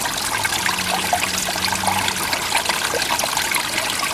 Owl Creek, Queeny Park, Town and Country, Missouri, USA - Owl Creek Cascade
Recording from cascade in Owl Creek in Queeny Park
Missouri, United States, 16 August 2022